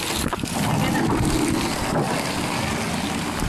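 Steady rushing noise of water running down a water-park slide, with wind buffeting the microphone as the rider slides down carrying the camera.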